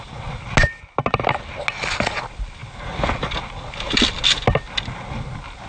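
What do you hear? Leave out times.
Scattered knocks and clicks.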